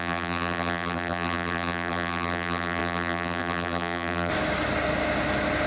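A steady engine sound like a heavy vehicle idling. Its pitch dips about two-thirds of the way through.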